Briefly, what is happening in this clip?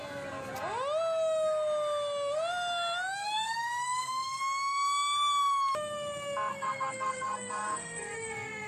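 Fire engine siren sounding.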